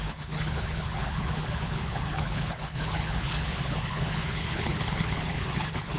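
A short, high, thin chirp that dips and then rises, repeated three times about every three seconds, over a steady low rumble.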